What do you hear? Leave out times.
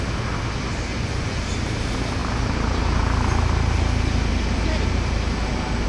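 Steady outdoor city ambience: a low rumble of distant traffic and air movement.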